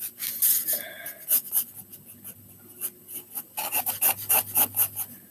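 Pencil scratching on sketchbook paper in short, irregular strokes, coming quicker about four seconds in, with one longer stroke near the end.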